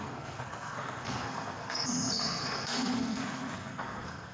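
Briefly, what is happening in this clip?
Table tennis ball being hit back and forth, clicking off the paddles and bouncing on the table, with each hit echoing in a tiled hall.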